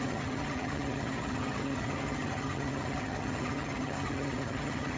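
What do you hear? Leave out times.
Primus P6 commercial front-loading washing machine spinning at a constant speed in its final spin, a steady motor hum and drum whir.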